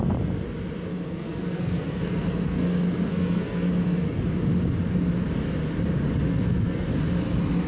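Wind buffeting the microphone, with a steady low engine hum underneath.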